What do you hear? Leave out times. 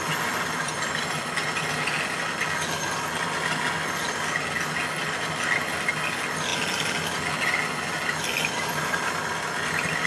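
Jeweller's gas soldering torch burning steadily, an even hiss with a low rumble, as its flame heats a silver piece for pick soldering.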